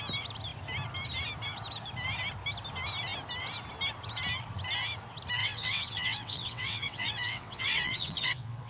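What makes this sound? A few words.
bird flock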